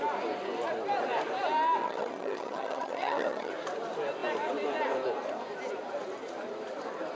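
Spectators' voices chattering, several people talking over one another.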